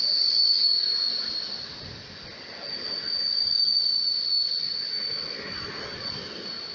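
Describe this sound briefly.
Passenger coaches rolling past along the platform, their wheels squealing on the rails in a high, steady pitch that comes and goes in four long stretches, with rumbling rail noise in between.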